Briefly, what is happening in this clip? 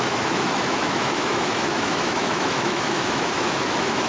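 Steady rushing of water, like a waterfall or fast stream, as an even hiss.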